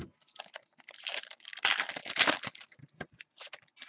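Trading cards and their pack wrappers being handled: irregular rustling and crinkling with light clicks as cards are moved and set down, busiest around the middle.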